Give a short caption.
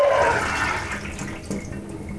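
Soaking water pouring and trickling out of a tipped glass jar of soaked whole peas into a sink.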